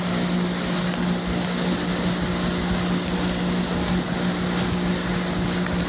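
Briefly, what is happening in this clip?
Motorboat engine running steadily at speed with its wake water rushing.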